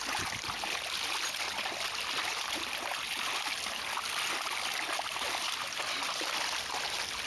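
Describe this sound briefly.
A dog and a person wading through shallow water: steady splashing and trickling of feet stepping through the water.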